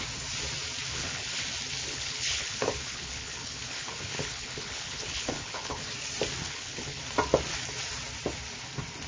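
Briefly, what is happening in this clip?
Freshly added mixed vegetables and chicken frying in oil in a metal pot, a steady sizzle, while a wooden spoon stirs them with scattered clicks and scrapes against the pot.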